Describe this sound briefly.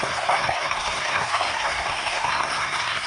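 Shallow stream running over stones: a steady rushing and trickling of water.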